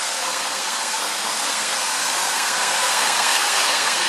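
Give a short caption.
Steady rain falling, an even hiss of water on pavement and roofs.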